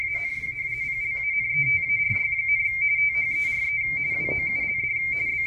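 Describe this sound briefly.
Radioteletype (RTTY) signal on the 80-metre band, heard through a Yaesu FTdx10 transceiver: two close tones, a 170 Hz-shift mark and space, switching rapidly back and forth in an unbroken warbling chatter as a bulletin is sent. Faint band noise and occasional short crackles lie underneath.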